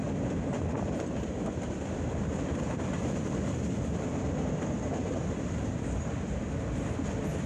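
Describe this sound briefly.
Freight cars of a CN freight train rolling past: a loud, steady rumble of steel wheels on rail.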